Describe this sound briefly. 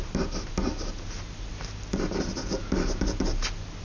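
Handwriting on paper.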